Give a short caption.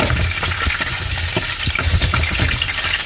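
Cockroaches frying in hot oil in a pan, the oil sizzling with many sharp crackles and pops as a wooden spatula stirs them.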